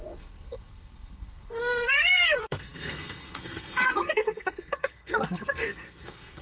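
Domestic cat meowing: a few faint soft calls, then one loud drawn-out meow about one and a half seconds in that rises and then falls in pitch. After that comes a run of shorter, higher calls mixed with light clicks.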